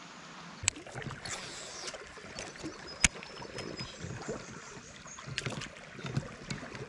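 Water lapping and sloshing against a drift boat, with scattered small clicks and knocks from a baitcasting reel and rod as a surface lure is wound in. There is a sharp click about half a second in and another midway.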